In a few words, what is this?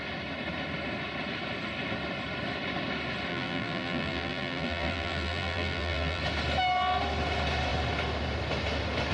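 train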